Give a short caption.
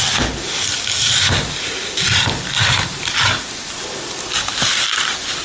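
Kitchen knife slicing through a raw tuna loin on a plastic cutting board: quiet, soft tearing and rubbing strokes as the blade draws through the flesh, with hands handling the fish between cuts.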